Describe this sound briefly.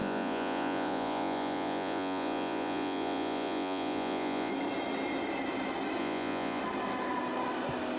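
High-powered countertop blender running, pureeing a thick corn sauce.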